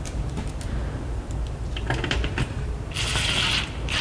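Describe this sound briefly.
Cordless brushless drill driving a mounting screw through the metal back plate into the wall.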